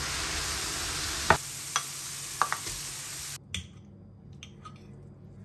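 Sliced mushrooms sizzling as they fry in a pan, stirred with a wooden spoon that knocks against the pan a few times. The sizzle cuts off suddenly a little past halfway, leaving only a few faint clinks of a fork on a plate.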